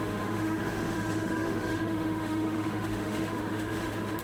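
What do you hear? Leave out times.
Milan M5 driverless metro train running through a tunnel, heard from its front end: a steady rumble of wheels on rail under a constant electric motor whine.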